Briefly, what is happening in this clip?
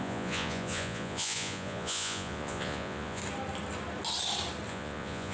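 Noisy slurping and chewing of instant noodles eaten from a wok, in many short wet bursts with a few sharp clicks among them.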